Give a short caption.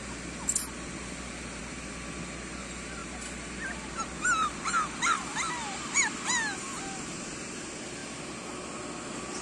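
Puppies whimpering and yipping.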